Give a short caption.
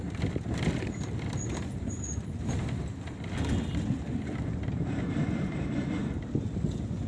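A bus running on the road, heard from inside the cabin at an open window: a steady engine drone mixed with body rattle and road and wind noise.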